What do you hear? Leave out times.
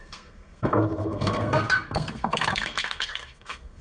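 A few light knocks and scrapes.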